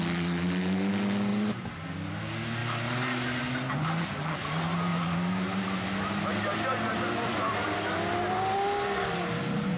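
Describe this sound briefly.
Racing buggy engines on a dirt track revving over and over, the pitch climbing and falling as the cars accelerate and slow.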